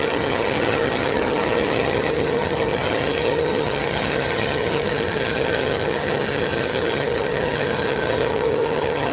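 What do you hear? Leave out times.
Freight cars of a passing freight train (intermodal well cars, covered hoppers, tank cars) rolling by close to the track: steady wheel-on-rail noise with a sustained high squealing tone from the wheels.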